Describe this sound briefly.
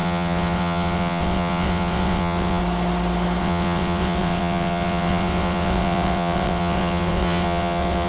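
Heavy rotator tow truck's diesel engine running steadily, a low even drone.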